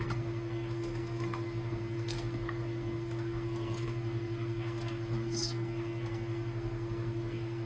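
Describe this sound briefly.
Computer keyboard and mouse clicks, irregular and scattered, over a steady low electrical hum.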